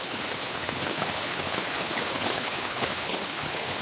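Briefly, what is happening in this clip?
Steady rain falling, an even hiss of drops with no letup.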